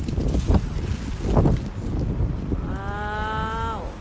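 Clear plastic bale wrap and cut plastic strapping being pulled and handled, a crackling rustle with two louder bumps in the first half. About three seconds in, a steady held vocal note about a second long, like a drawn-out hum, that stops at the end.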